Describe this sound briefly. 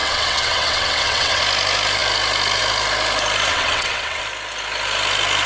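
IMT 577 tractor's diesel engine running steadily under load while it drives a Maschio 2.5 m rotary power harrow through the soil.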